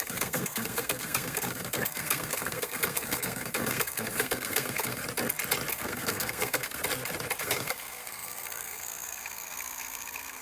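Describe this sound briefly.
Fortec four-colour plotting typewriter's pen-plotter mechanism drawing text.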